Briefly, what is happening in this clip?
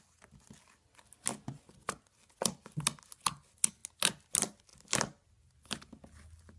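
Thick white slime being pressed and folded by hand, giving a fast, irregular series of sharp pops and clicks as trapped air pockets burst.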